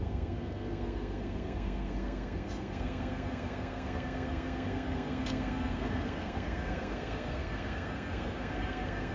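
Steady low drone of outdoor air-conditioning plant running, with a faint steady hum tone in the middle and a couple of faint clicks.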